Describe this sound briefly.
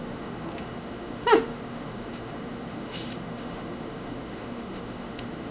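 A person chewing a bite of burger, with faint wet mouth clicks.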